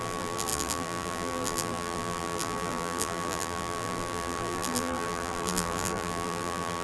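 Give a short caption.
Sharp clicks of a PICTEK wired gaming mouse's buttons, single and in quick pairs, scattered irregularly, over a faint steady high tone.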